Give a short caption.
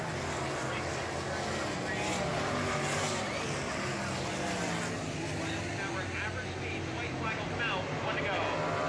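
A field of 410 sprint cars running laps on a dirt oval, several engines heard at once. Their pitch keeps falling and rising as the cars pass and go through the turns.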